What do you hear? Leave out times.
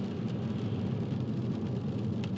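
Steady low rumble of a car's engine and tyres on a wet road, heard from inside the cabin.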